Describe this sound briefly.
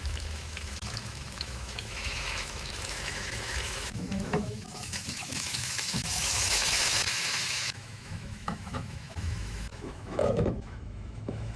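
Tofu and chopped vegetables frying in oil in a nonstick pan.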